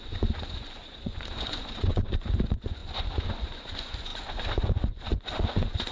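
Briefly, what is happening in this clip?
Mountain bike ride down a rough dirt trail: wind buffets the camera microphone.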